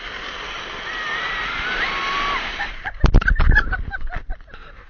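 Wooden toboggan sliding fast on ice: a steady scraping hiss with a few high squeals over it, which cuts off suddenly about three seconds in. A burst of loud knocks and thumps follows as the ride ends in a tumble, then scattered smaller clicks.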